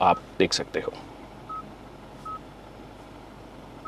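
A few brief voice sounds in the first second, then two short, faint beeps about a second apart from the Hyundai Creta's dashboard touchscreen, confirming taps on its 360-degree camera view buttons.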